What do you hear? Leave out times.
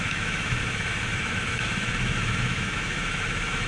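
Go-kart running laps on a track, heard from on board: a steady motor drone over a low rumble, with a few light knocks.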